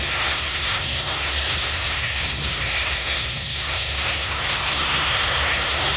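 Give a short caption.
Garden hose spray nozzle jetting water onto an aquarium filter sponge, a steady hiss of spray rinsing the algae out of the dirty sponge.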